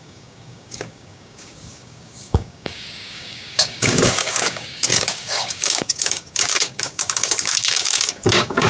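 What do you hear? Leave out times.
Hands handling alligator-clip leads and small parts on a workbench.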